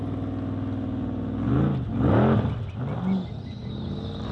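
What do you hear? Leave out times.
Off-road racing buggy's engine revving hard.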